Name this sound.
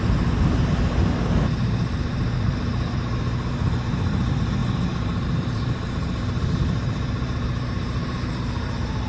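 traffic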